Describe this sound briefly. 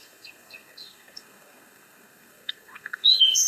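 Bird chirping.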